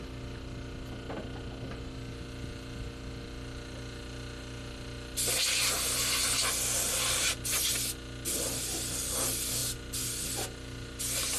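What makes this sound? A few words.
spray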